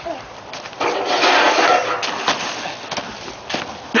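Feet and a body scuffing and skidding through loose wood-chip mulch, a rough crunching scrape that swells about a second in and fades out after two seconds, with a few sharp crunches around it.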